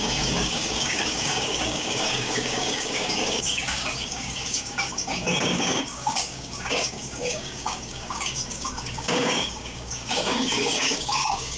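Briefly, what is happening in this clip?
Kitchen tap running steadily into a stainless steel sink while glasses are scrubbed and rinsed by hand. Dishware clinks against the sink now and then, with a few louder knocks.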